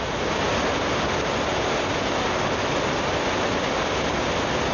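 Heavy rain pouring down, a dense, steady hiss.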